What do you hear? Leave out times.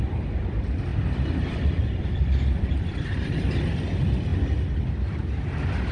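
Medway Class 5600 (Siemens EuroSprinter) electric locomotive and its container freight train passing close by.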